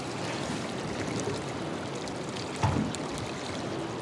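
Sea water sloshing and lapping around a small boat's hull, a steady wash without engine tone. There is one brief louder sound about two and a half seconds in.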